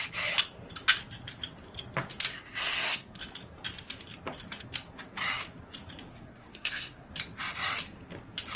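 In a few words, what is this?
kitchen tap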